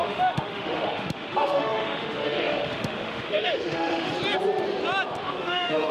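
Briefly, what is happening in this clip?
Several voices talking and calling over one another, with scattered short knocks or thuds.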